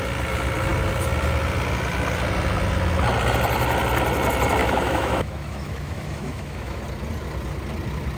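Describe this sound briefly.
Diesel engine of an earthmoving machine running and working.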